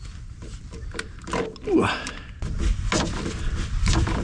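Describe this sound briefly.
Tractor fuel filter being twisted off by hand with a rag: scattered clicks and knocks of the canister and hands against the housing, the filter being tight.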